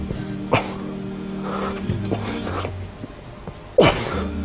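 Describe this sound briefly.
A man's non-speech vocal sounds.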